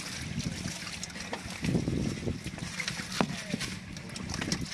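Small fish being scooped by hand with a plastic bowl out of a plastic fish box, with scattered knocks and wet slaps, over a steady low boat-engine hum.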